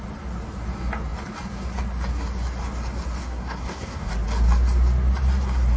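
Paintbrush rubbing and scrubbing oil paint across a canvas: a dry, scratchy rub of strokes over a low steady hum. A low rumble swells for a second or two about four and a half seconds in.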